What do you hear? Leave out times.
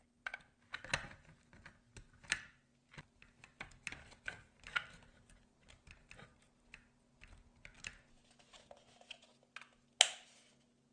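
Hands handling a LiPo battery's plugs and wires and 3D-printed plastic body parts: scattered plastic clicks and wire rustles, irregular and faint.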